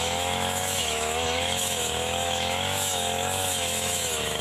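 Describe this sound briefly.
Backpack petrol brush cutter running at high revs.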